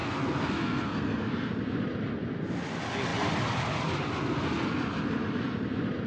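A jet airliner taking off, its engines at takeoff power making a loud, steady noise that turns brighter about two and a half seconds in.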